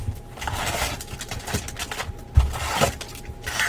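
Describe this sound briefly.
Cardboard and foil-wrapped card packs being handled: the seal of a trading-card hobby box torn back, the lid lifted and the packs pulled out and set down, giving irregular rustles, crinkles and light taps.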